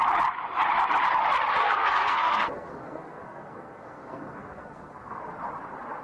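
Loud jet engine noise from a military jet flying past in a display. It breaks off briefly about half a second in and cuts off abruptly about two and a half seconds in, leaving a much fainter steady background.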